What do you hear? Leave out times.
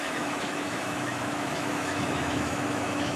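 First-gen Dodge's 5.9 Cummins straight-six diesel running steadily under load as the big tires churn slowly through deep mud.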